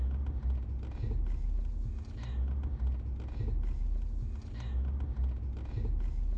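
Inside the cab of a Jeep Gladiator EcoDiesel crawling slowly over a rough trail: the 3.0-litre V6 turbodiesel gives a low rumble with a steady drone, swelling and dipping as the truck works over the uneven ground.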